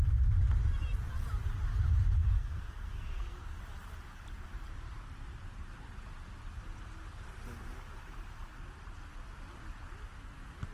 sea, people and thunder, Estonia
people swim as a thunder storm rages out at sea
Pärnumaa, Estonia, 22 July